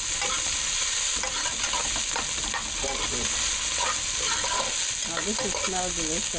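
Shrimp, garlic, onion and peppers sizzling in hot oil in a stainless steel pot, stirred with a metal spoon: a steady sizzle with frequent clicks and scrapes of the spoon against the pot, the sharpest click near the end.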